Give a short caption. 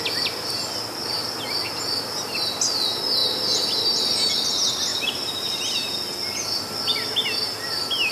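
Outdoor park ambience: a steady, high, evenly pulsing insect chirp, likely crickets, runs throughout. Birds sing quick trills over it several times.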